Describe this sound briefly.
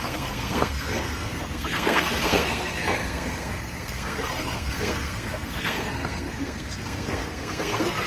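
Water sloshing.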